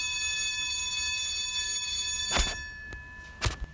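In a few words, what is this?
alarm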